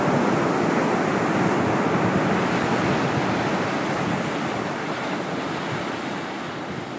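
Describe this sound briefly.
Ocean surf washing up the beach.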